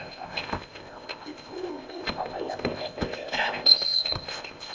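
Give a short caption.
Outdoor basketball game on a concrete court: players and onlookers calling out, with the ball bouncing and footfalls as sharp knocks scattered throughout.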